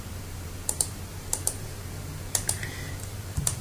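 A computer mouse button clicking about four times, each click a quick press-and-release pair, over a faint steady low hum.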